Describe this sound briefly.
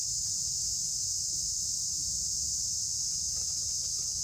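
Steady, high-pitched chorus of forest insects droning without a break, over a low rumble.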